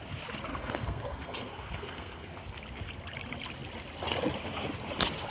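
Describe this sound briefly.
Small sea waves lapping and washing against shore rocks, with uneven wind rumble on the microphone.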